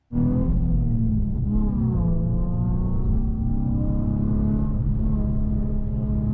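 Nissan 350Z's 3.5-litre V6 heard from inside the cabin while driving, after a brief dropout near the start. Its note rises and eases back about one and a half seconds in, then holds a steady pitch.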